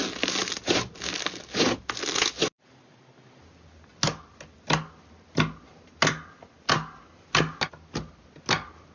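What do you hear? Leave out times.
Hands kneading thick, fluffy slime, giving a dense crackling, tearing sound.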